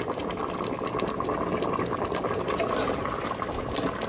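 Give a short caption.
Bamboo-shoot curry bubbling at a boil in an aluminium pot.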